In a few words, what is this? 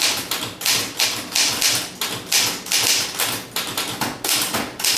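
typewriter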